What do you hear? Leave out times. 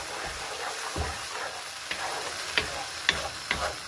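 Mushrooms, onion and eggs sizzling in a nonstick frying pan while a wooden spatula scrapes and knocks against the pan.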